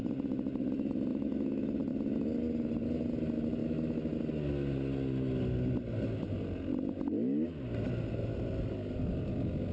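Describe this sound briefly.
2012 KTM 250 XCW's two-stroke single-cylinder engine being ridden on a trail, its revs repeatedly rising and falling as the throttle is worked.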